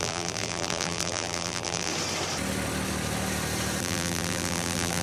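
Engine running steadily, with a hiss over it. About halfway through, the sound changes abruptly to a deeper, steadier engine hum.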